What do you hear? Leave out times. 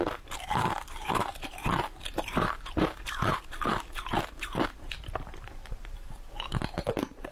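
Biting and chewing a frozen block coated in green powder.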